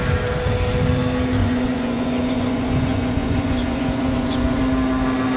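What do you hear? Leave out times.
Radio-controlled foam flying wing's electric motor and propeller droning in flight.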